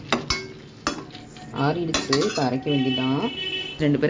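Metal spatula knocking and scraping against an aluminium kadai while stirring sautéed tomatoes, shallots and dried red chillies, several sharp knocks in the first second or so. A person's voice follows in the second half.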